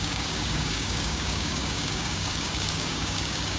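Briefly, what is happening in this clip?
Diced red onion sizzling in oil in a wok, a steady, even sizzle.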